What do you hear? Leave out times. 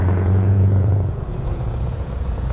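Scania V8 truck engines with loud exhausts pulling away under acceleration.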